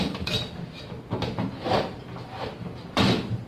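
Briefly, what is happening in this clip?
Screwdriver driving a case fan's screws into a steel PC case: scattered light metal clicks and scrapes.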